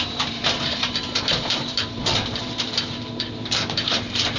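Irregular rustling and light clicks of small items being handled and rummaged through.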